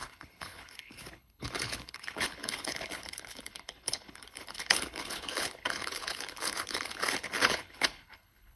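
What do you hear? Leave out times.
Hands handling cardboard, paper and plastic packaging: rustling, scraping and light knocks.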